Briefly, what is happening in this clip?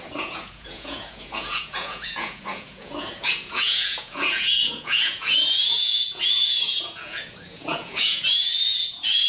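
Piglet squealing while being held and handled: long, high-pitched squeals in three bouts.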